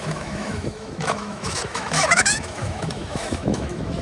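Skateboard wheels rolling over a concrete skatepark bowl, a steady rumble with scattered clicks and knocks. A brief high-pitched sound that glides in pitch comes about halfway through and is the loudest moment.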